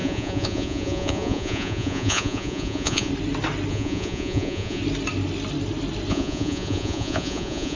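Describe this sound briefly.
Chopped onions and mince sizzling in a nonstick frying pan while a wooden spatula stirs and scrapes, with scattered sharp clicks of the spatula against the pan. A steady low hum runs underneath.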